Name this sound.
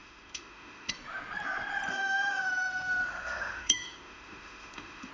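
rooster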